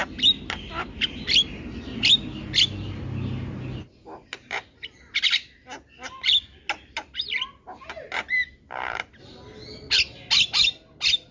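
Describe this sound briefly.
Young male Javan myna (jalak kebo) singing.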